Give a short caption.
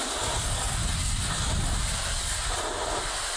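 High-pressure washer jet from an HTP pump spraying water against a truck's chassis and wheel arch: a steady hiss with a low rumble underneath.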